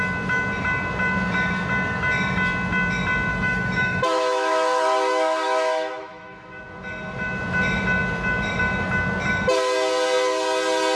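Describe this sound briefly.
A diesel freight locomotive's multi-chime air horn blows four blasts, long, long, short, long: the standard warning for a grade crossing.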